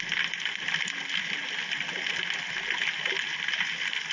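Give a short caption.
Underwater ambience picked up by a submerged GoPro: a steady hiss thick with fine crackling clicks.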